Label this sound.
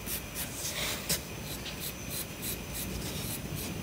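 scoring tool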